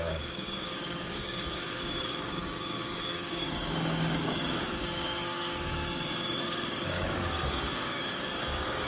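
iRobot Roomba 960 robot vacuum running: the steady whir of its vacuum motor and brushes as it drives out from under a sofa.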